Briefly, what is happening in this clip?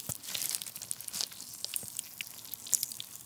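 A glazed roast chicken leg being torn apart by gloved hands close to the microphone: wet, crackling tearing of skin and meat with many sharp snaps.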